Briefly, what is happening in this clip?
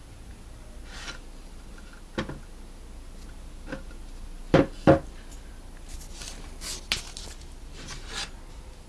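Poplar-and-alder wooden cutting board being handled and turned over.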